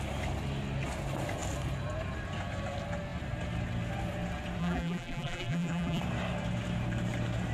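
Electric drive motors of a homemade remote-controlled four-wheel-drive mower chassis humming as it drives over concrete. The hum shifts in pitch a few times, with faint ticks scattered through it.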